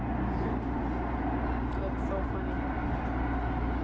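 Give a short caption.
Steady low rumble of a rapid-transit train car in motion, heard from inside the carriage.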